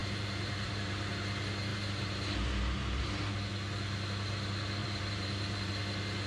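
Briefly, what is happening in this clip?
AL960B metal lathe running steadily while a turning tool skims a steel spindle shaft: a continuous motor hum under a broad cutting hiss, with a thin high whine that comes and goes.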